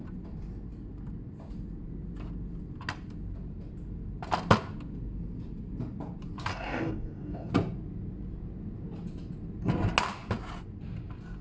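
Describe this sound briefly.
Sharp hard-plastic clicks and knocks from a plastic fiber optic splitter box being handled and turned over, about eight of them spread irregularly.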